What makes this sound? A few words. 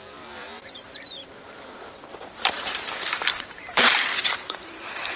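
shotgun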